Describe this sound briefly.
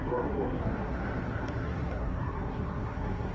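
Distant city hum, mostly traffic, rising from the streets below, with a dog barking now and then.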